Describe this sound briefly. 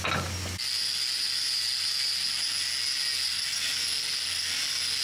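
Hand sanding on the wooden rudder.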